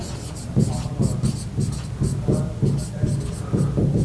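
Chalk writing on a blackboard: a quick run of short scratching strokes and light taps as a word is written out.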